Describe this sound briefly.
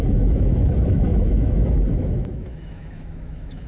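Loud, heavy low rumble of a semi truck driving at highway speed, road and wind noise filling the cab.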